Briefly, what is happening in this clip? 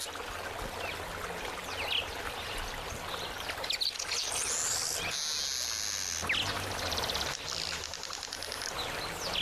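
Male southern masked weavers chattering.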